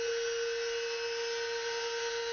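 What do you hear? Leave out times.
Homemade blower built from an old vacuum cleaner motor running steadily with a constant high whine, air rushing out of its plastic-bottle nozzle.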